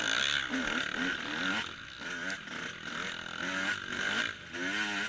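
Yamaha YZ125 125cc single-cylinder two-stroke motocross engine racing on dirt, revving up and down, its pitch rising and falling in quick succession as the throttle is worked.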